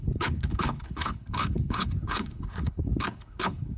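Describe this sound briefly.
Hand scraper chipping barnacles off a fibreglass boat seat.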